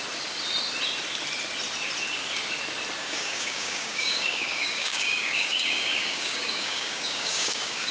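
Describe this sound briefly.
Japanese green woodpecker chiselling out its nest hole in a tree trunk: a few scattered sharp knocks, over steady chirping and trilling of songbirds.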